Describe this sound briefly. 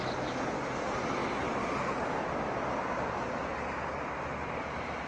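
Twin-engine jet airliner's engines running loud and steady on the ground, a dense jet noise with low hums that shift in pitch a few times as the engines' power changes.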